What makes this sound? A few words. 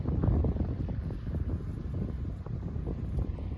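wind noise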